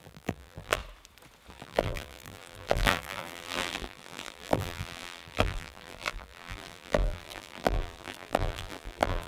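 Axe chopping into dead, dry cedar, hewing the bark side off a split piece. About a dozen sharp blows come roughly one a second, with wood splitting and splintering.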